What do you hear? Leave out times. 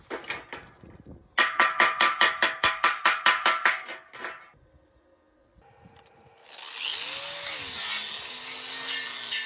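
Metalworking on steel posts.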